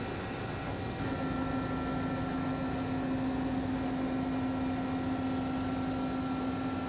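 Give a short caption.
Agie Agietron Advance 3 CNC EDM running under power as its DC servo-driven axes move the head toward the tool changer.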